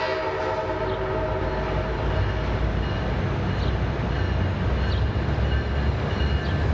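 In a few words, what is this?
train horn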